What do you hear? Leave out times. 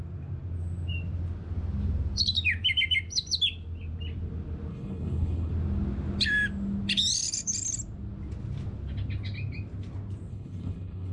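Orange-headed thrush singing.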